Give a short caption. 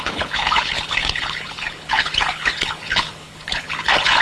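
Water pouring and splashing in an irregular trickle and slosh.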